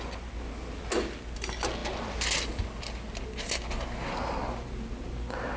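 Scissors cutting hot-stamping foil from its roll: one sharp snip about a second in, then a few fainter clicks as the foil is handled.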